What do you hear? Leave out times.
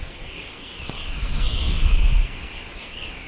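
Wind gusting on the microphone, a low buffeting rumble that swells and fades, over a steady high hiss.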